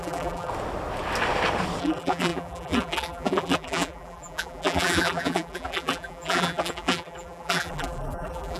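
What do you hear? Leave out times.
Irregular clicks, knocks and short scrapes of things being handled.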